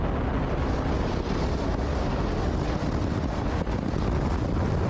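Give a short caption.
Motorcycle ride at speed: steady wind buffeting the microphone over engine and road noise. A high, steady tone sounds briefly several times.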